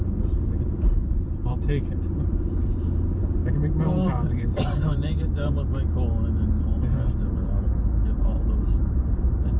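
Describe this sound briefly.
Steady low rumble of a car's engine and tyres on the road, heard from inside the cabin while driving at city speed.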